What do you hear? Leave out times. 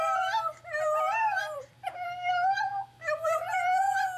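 Chihuahua howling in a long series of high, wavering calls, some drawn out and falling in pitch, others short and broken up like yips and whimpers.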